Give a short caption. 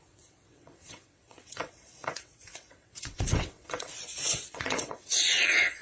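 Handling noise close to the microphone.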